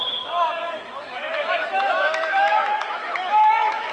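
Players and spectators shouting calls at a football match, several voices overlapping, with a high steady whistle at the start that fades out within about a second.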